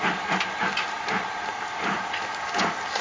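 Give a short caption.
Steam locomotive working under steam.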